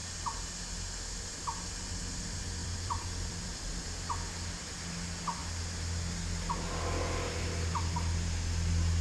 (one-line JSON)
{"title": "本開庄福德祠, Guanxi Township - Birds and Cicada", "date": "2017-08-14 17:00:00", "description": "Small temple, The sound of birds, Cicada, Traffic sound, under the tree, Binaural recordings, Sony PCM D100+ Soundman OKM II", "latitude": "24.77", "longitude": "121.20", "altitude": "172", "timezone": "Asia/Taipei"}